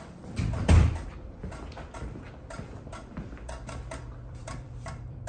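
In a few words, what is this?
clicks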